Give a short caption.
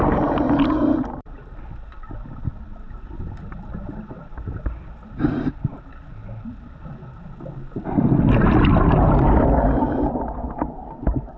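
Underwater exhaust bubbles from a scuba diver's regulator.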